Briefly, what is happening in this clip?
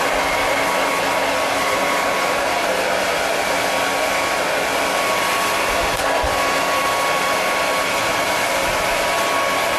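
Handheld hair dryer running steadily, a continuous rush of air with a steady motor whine, blowing damp hair dry.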